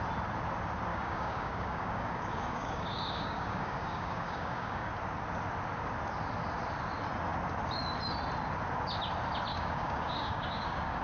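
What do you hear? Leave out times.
Small birds giving short, high chirps scattered throughout, over a steady low rumble and hiss of outdoor background noise.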